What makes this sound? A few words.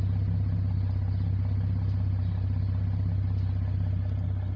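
car exhaust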